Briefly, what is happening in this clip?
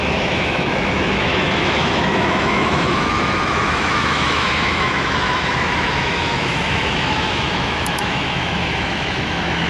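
Jet airliner's engines passing: a loud, steady rush of engine noise.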